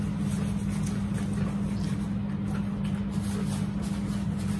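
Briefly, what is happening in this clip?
A steady low hum, with faint scattered rustles and small clicks of people eating and handling paper napkins.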